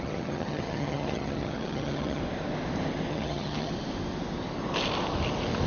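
Wind on the microphone outdoors: a steady low noise, with a few faint clicks about five seconds in.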